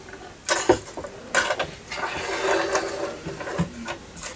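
Small irregular clicks, taps and scrapes from hands and a small tool fitting the positive and negative leads to a circuit board's terminals.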